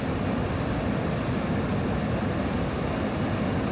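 A steady, even rushing noise with no distinct tones or knocks.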